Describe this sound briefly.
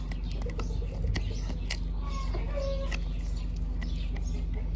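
Husky chewing a dried beef jerky strip held in a hand: sharp, irregular crunching clicks of teeth on the tough strip. Birds call briefly and repeatedly in the background.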